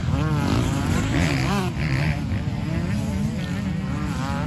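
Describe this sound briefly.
Several motocross bikes riding a dirt track, their engines revving up and down over and over as riders accelerate, shift and brake through the turns, with more than one bike often heard at once.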